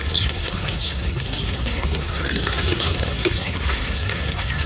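Scattered small cracks and rustles as gray langurs handle and shell peanuts, over a steady low rumble.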